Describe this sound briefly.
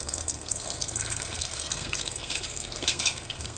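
Hot oil sizzling and crackling steadily in an aluminium pot as thread-tied, masala-stuffed crabs fry in it.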